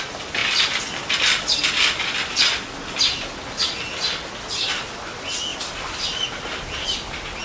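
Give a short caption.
Mute swan cygnets peeping: short, high calls repeated again and again, with sharper chirps among them.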